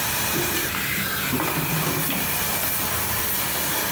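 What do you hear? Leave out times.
Dry offset plastic-bucket printing machine running: a steady hiss of machinery with frequent short clicks and clacks scattered through it.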